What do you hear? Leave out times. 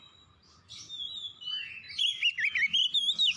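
Oriental magpie-robin (kacer) singing loudly in repeated phrases of varied whistles and rapid twittering notes.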